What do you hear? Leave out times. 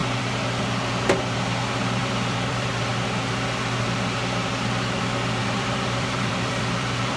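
Steady mechanical fan hum with a low drone, with a few light clicks and taps scattered through it as the spilled coconut cream is wiped off the stovetop.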